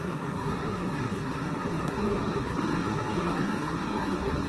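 An engine running steadily with a dense, rapidly pulsing rumble, cutting off suddenly at the very end.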